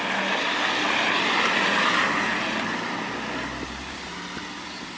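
A road vehicle driving past, its tyre and engine noise swelling over the first two seconds and fading away by about four seconds in.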